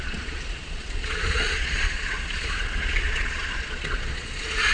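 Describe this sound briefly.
Kayak paddle strokes splashing through foamy river water, each stroke a swell of water noise, with water swishing along the hull and a few sharp knocks.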